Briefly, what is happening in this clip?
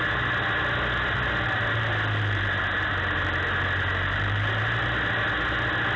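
Land Rover engine running as the vehicle drives a rough, rutted off-road track, heard from inside the cab.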